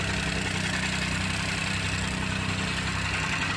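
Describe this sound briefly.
Petrol-engine tamping rammer (jumping-jack compactor) running and pounding loose dirt, a rapid, even hammering over steady engine noise as it compacts the soil floor.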